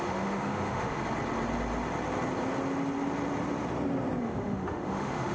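Heavy truck's diesel engine running while driving, heard from inside the cab; its pitch rises slowly and then drops about three and a half seconds in.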